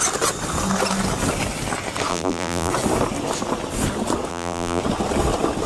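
Daymak e-bike rolling slowly over gravel and through tall grass: a steady crunching and crackling from the tyres and brushing weeds, with many small clicks and rattles.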